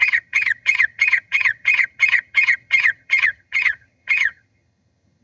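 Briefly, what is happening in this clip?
Grey francolin calling loudly: one sharp call.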